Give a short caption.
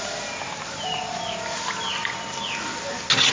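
Birds chirping faintly in the background, short falling calls scattered through.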